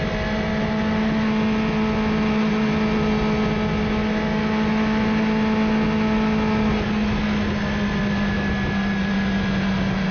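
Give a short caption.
Motorcycle engine running at a steady cruising speed, its note holding nearly constant with only slight rises and falls in pitch.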